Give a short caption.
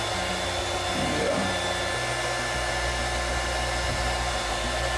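Small handheld heat gun blowing hot air steadily, run to speed up the drying of glue on a glittered wine glass.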